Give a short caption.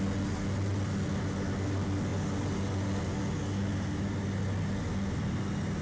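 Heavy diesel engines of snow-clearing trucks with front ploughs and a towed Øveraasen sweeper unit, running loud and close.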